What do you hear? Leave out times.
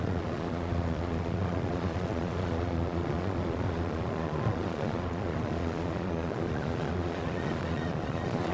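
Steady rushing wash of wind and river water, with a faint low rumble underneath.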